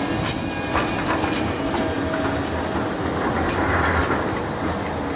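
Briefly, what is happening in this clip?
Bombardier Flexity 2 tram approaching and passing close by, getting steadily louder, with a steady whine from its drive and clicking from the wheels on the track.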